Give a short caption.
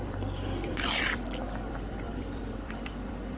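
Metal spoon scraping on a metal platter while scooping rice.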